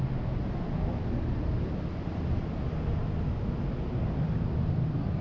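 Steady wind rushing over the microphone on a cruise ship's open pool deck, with a low steady hum beneath it.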